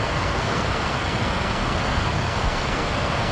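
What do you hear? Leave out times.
Overflow water from Bhushi Dam rushing in a loud, steady cascade down the dam's stepped stone spillway.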